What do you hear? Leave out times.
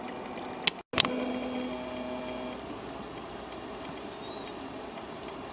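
Outdoor riverside ambience with a steady, distant engine hum, broken by several brief dead-silent dropouts and a few short clicks.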